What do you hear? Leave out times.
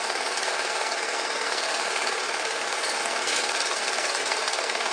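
8 mm home-movie film projector running steadily, its motor and film mechanism making an even mechanical noise with no change.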